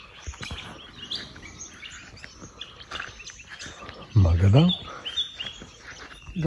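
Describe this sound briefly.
Outdoor birdsong: many small birds chirping and calling, with short overlapping notes throughout.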